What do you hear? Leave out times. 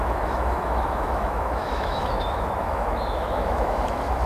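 Outdoor allotment ambience.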